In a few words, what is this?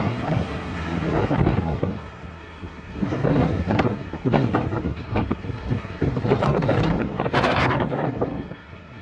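wind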